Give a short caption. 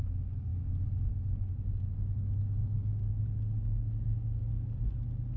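Dodge Challenger's HEMI V8 giving a steady low drone while cruising, heard from inside the cabin along with road noise.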